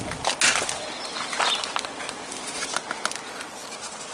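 Clicks and light taps of a long hex key working in the bar-end bolt of a motorcycle handguard, with one sharp click about half a second in and a few fainter ones after.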